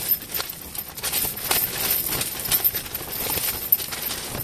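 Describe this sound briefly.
Wind buffeting the fabric walls of an ice-fishing tent.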